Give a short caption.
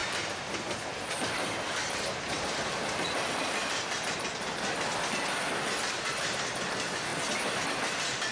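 Double-stack freight train passing close: a steady rumble and clatter of steel wheels on the rails.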